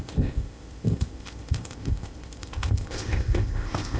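Wood fire in a stove crackling faintly, with small irregular pops and snaps from the burning split logs.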